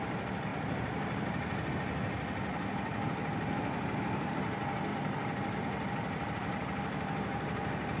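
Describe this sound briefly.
Engine of a motorised wooden river boat running steadily under way, a constant even drone.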